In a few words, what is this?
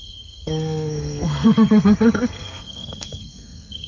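crickets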